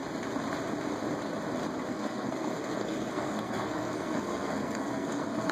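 Rotary floor machine (brush machine fitted with a cleaning pad) running with a steady motor hum, its spinning pad working over stone tile.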